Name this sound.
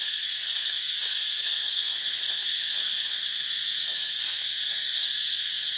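insects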